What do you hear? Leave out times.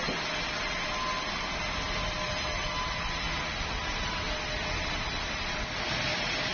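Sawmill band saw running steadily while timber is handled and fed on the roller table: a loud, even mechanical noise with one constant tone running through it.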